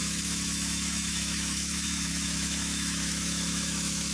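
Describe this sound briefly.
Small engine of a walk-behind rotary tiller running steadily as it churns soil, growing louder as the machine approaches.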